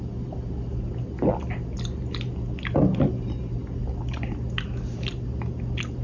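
Mouth sounds of a man drinking from a glass and tasting: small lip smacks and clicks, with a louder pair of mouth sounds a little after two and a half seconds in, over a faint steady room hum.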